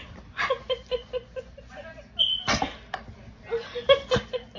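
A person laughing in short, rhythmic bursts, with a couple of sharp taps in between.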